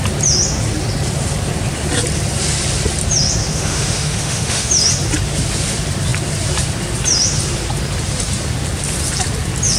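A bird chirping: five short, high chirps, each dipping and rising in pitch, spaced about two seconds apart, over a steady low hum and faint rustling clicks.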